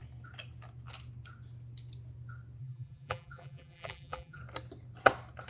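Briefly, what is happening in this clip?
Irregular light clicks and taps of hands and small tools working on the plastic housing and internal parts of a syringe pump.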